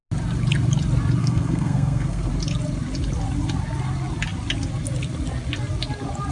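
Hot oil sizzling in a frying pan as battered straw mushrooms deep-fry, with scattered sharp crackles and pops over a low steady hum. The sound cuts out for a moment just after the start.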